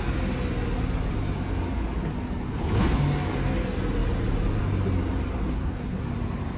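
Ford F-150's 4.2-litre V6 running at idle just after it finally started, its no-spark fault cured once a coil capacitor pigtail shorting against the EGR pipe was moved clear and the fuse replaced. Briefly louder about three seconds in.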